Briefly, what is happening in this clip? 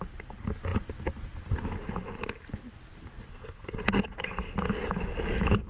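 Close handling noise: irregular knocks, bumps and rubbing as a hard plastic stove carrying case is moved about and handled.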